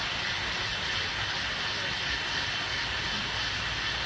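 Steady, fairly loud background din of a large indoor public space, an even rushing noise with a low rumble, picked up by a phone's microphone.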